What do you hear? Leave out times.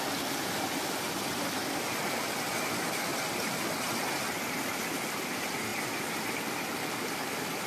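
Rocky mountain stream rushing over small cascades.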